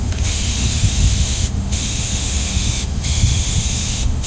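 Aerosol can of Duplicolor vinyl and fabric spray hissing as it lays a light first coat onto carpet, in four sprays of about a second each with short breaks between, over a steady low rumble.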